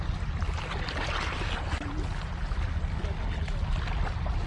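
Steady wind buffeting the microphone, with the wash of harbour water against the rocky shore.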